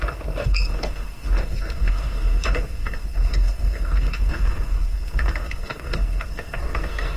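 Hand-cranked Mini Stampin' Cut & Emboss die-cutting machine being turned, the cutting plates and die rolling through it: an irregular run of small clicks and rattles over a low rumble.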